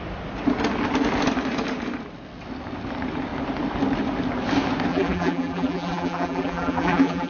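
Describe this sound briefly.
Yamaha gasoline engine of a remote-control tracked lawn mower running steadily as the mower drives over concrete.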